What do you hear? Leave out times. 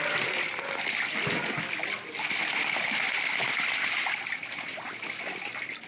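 Ducks splashing and bathing in a small pool, with water sloshing and bursts of wing-flapping.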